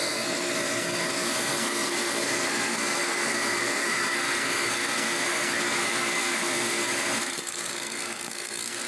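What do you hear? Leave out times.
Haas TM-1 CNC mill running its spindle and milling Delrin with an end mill: a steady whine of several tones over a hiss of cutting.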